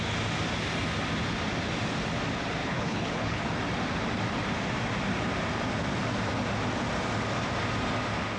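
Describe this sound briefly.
Jet airliner engines running loud and steady, a low hum under a strong hiss.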